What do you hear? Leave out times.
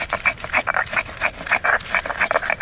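Stone grinder rubbed rapidly back and forth on a flat stone grinding slab (shil-nora), wet-grinding ginger, garlic, green chillies and onion into paste: a fast, continuous rasping scrape.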